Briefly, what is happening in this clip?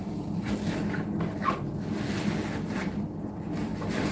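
A green sponge full of dish-soap suds, squeezed and kneaded by hand in a foamy tray: wet squishing and crackling foam in repeated surges.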